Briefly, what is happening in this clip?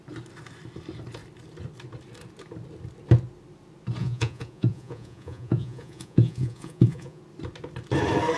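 Silicone spatula scraping and slapping sticky brioche dough against the sides of a glass bowl.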